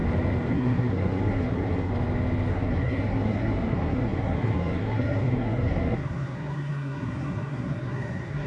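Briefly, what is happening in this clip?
Ski-Doo snowmobile engine running steadily under way on a snow trail, with track and wind noise.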